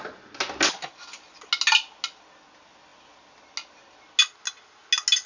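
A metal spoon knocking and scraping against a plastic blender jar and a glass bowl as shredded chicken is emptied out: a series of sharp clinks and knocks in clusters, thickest near the end.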